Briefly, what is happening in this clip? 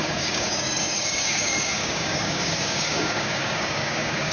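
Automatic facial-tissue bag-packing machine running steadily, a continuous mechanical noise with a low tone pulsing on and off.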